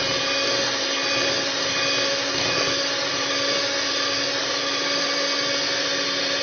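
A motor-driven machine running steadily: a constant hum over an even whir, starting abruptly.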